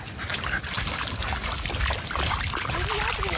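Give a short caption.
A Staffordshire bull terrier splashing and pawing in a muddy puddle with its face down in the water, with a few short whines in between.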